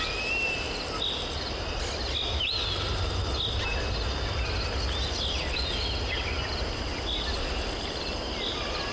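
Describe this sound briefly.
Outdoor nature ambience.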